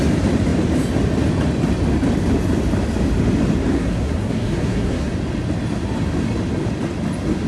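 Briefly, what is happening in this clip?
Freight train of tank cars and covered hopper cars rolling past.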